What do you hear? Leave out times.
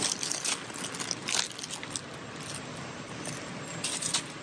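Plastic bags of chopped salad kit crinkling and rustling as they are handled in a cardboard display box, in two spells of crackling.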